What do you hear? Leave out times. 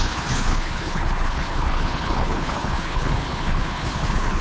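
Diesel engine of a 26-ton Volvo heavy recovery truck running steadily under the load of a towed ambulift, with continuous road and tyre noise, heard from inside the cab.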